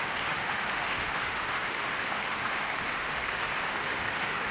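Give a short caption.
Large concert-hall audience applauding steadily, a sustained ovation after an orchestral performance.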